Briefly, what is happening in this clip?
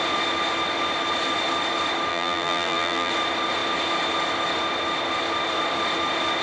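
Chessie System EMD SD50 diesel locomotives rolling slowly past at close range.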